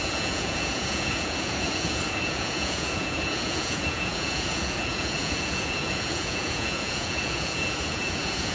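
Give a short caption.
Steady, shrill drone of a forest insect chorus, with several high tones held at once and a faint pulsing in the highest pitches.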